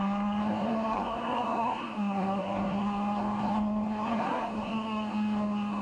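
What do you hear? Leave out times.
Ducati Monster 696's air-cooled L-twin engine running under way, heard from the bike itself.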